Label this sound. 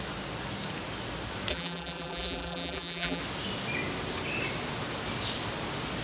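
birds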